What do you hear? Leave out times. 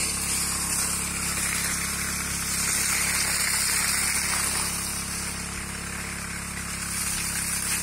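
Irrigation water jetting from a pipe and splashing onto mulched soil at the base of a guava tree, a steady hiss.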